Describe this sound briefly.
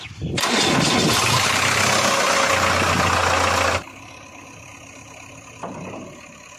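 JCB 3DX backhoe loader's diesel engine running.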